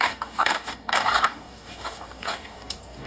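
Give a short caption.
Dog working a plastic puzzle feeder with its nose: scattered clicks, knocks and scrapes of the plastic lids and wheel shifting.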